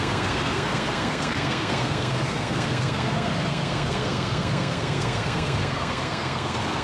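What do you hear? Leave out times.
Steady rushing background noise with a faint low hum, of the kind made by nearby road traffic.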